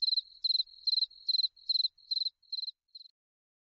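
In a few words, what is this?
cricket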